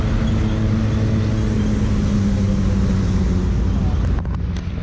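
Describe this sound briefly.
Royal Enfield motorcycle engine running while riding, with wind and road noise rushing over the microphone.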